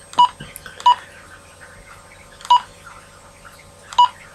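Midland G7 PMR446 walkie-talkie giving short key beeps as its buttons are pressed to step through the menu settings: four brief single-tone beeps, unevenly spaced.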